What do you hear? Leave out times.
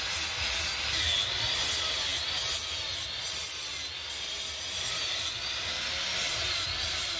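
Handheld angle grinder with an abrasive disc grinding a steel knife blank: a steady high whine that wavers up and down in pitch as the disc is pressed against the metal, over a harsh scraping hiss.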